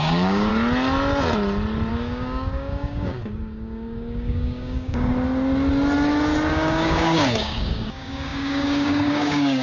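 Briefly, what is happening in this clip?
Mercedes-AMG GLE43 Coupe's twin-turbo V6, loud through an Armytrix catless valved exhaust, accelerating hard through the gears. Its note rises in several long pulls, each cut off by an upshift that drops the pitch, with steadier part-throttle stretches between them.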